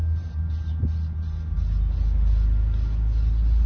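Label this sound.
spray can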